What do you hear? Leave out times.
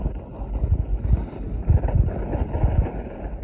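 Wind rushing and buffeting the microphone of a phone sealed in a waterproof pack during a downhill ski run, with skis hissing over the snow. The rush swells and fades unevenly.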